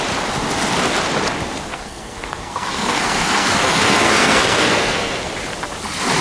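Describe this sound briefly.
Small Mediterranean waves breaking and washing up onto a sandy shore.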